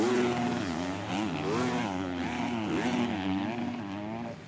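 250cc motocross bike engines revving hard, the pitch climbing and dropping over and over as the throttle is worked and gears change.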